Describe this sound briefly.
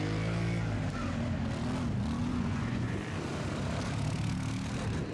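Several ATV engines revving under load as the quads climb through a muddy ditch, the pitch rising and falling with the throttle.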